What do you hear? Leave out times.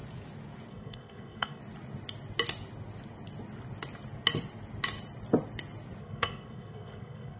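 Raw seasoned prawns being mixed by hand in a glass bowl: irregular light clicks and knocks against the glass, some ringing briefly.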